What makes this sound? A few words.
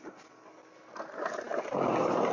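snow blower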